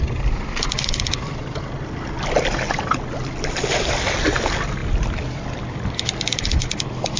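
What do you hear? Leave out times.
Fishing reel being cranked in spells, its gears ticking rapidly, over a steady low rumble from the moving boat.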